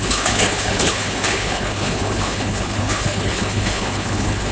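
Tube ice machine running between harvests: its refrigeration compressor gives a steady low hum, with a few light ticks over it.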